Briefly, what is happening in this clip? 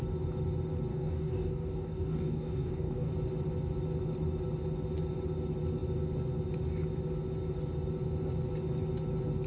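Jet airliner's engines and cabin air heard inside the cabin while taxiing: a steady low drone with a steady humming tone over it.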